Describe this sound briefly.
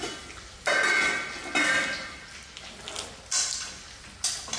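Kitchenware clattering: scattered knocks.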